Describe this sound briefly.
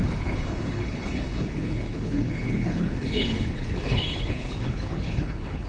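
Steady outdoor background rumble.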